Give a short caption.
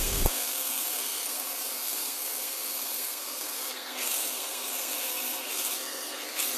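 A plumber's torch hisses steadily as its blue flame heats a soldered copper pipe joint.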